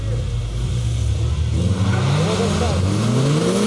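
Race car engine held at steady revs at the start line, then rising steadily in pitch from about halfway through as the car accelerates away on the ice.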